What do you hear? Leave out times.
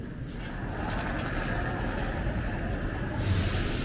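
A Moscow metro train running, heard from inside the carriage.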